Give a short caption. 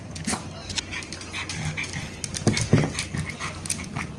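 Boston terriers panting close by.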